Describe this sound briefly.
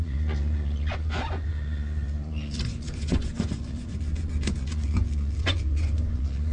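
A fillet knife cutting and scraping along a permit on a cleaning table, with scattered short clicks and scrapes, over a steady low hum.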